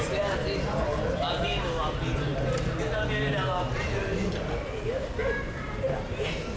Las Palmas, Gran Canaria, evening